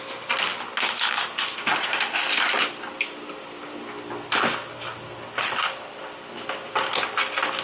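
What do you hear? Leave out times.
Irregular clicks, cracks and scraping of hands pulling wiring and hot-glued parts out of a foam RC model plane's airframe.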